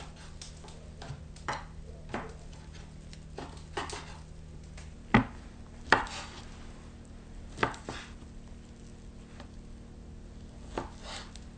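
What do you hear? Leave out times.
Large kitchen knife slicing sheep's fat tail on a wooden cutting board: irregular knocks of the blade striking the board, some sharper than others, over a faint steady hum.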